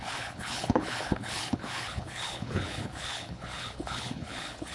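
Hand air pump inflating an inflatable tent's air arches: even, rhythmic rushing strokes of air, about two and a half a second, with a faint whistle on some strokes from about halfway in.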